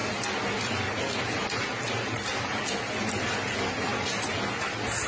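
Close-miked chewing and eating with chopsticks: irregular sharp mouth clicks, about one or two a second, over a steady hiss.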